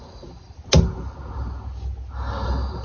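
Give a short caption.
Scattered sharp clicks and taps with soft rustling between them: a circuit test light's probe and fingers working among the plastic fuses and wires of a fuse block.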